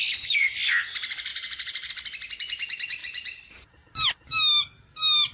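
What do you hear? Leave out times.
Black myna calling.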